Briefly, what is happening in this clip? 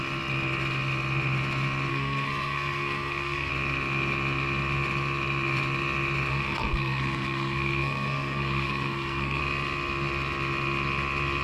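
Small Sears 3 hp outboard motor running steadily at a constant pitch while pushing an aluminum canoe, with water rushing past the hull.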